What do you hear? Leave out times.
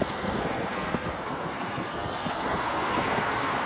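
Steady wind rush on the microphone mixed with rolling road noise and low, irregular thumps, as heard while riding an electric unicycle.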